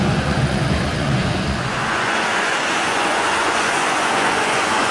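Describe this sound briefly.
Twin turboprop engines of a CN-235 transport aircraft running on a runway: a steady engine drone with a low hum.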